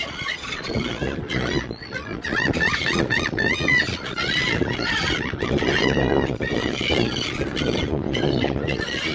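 A flock of laughing gulls calling over one another in a dense, continuous chorus of short squawking calls, over a steady low rumble.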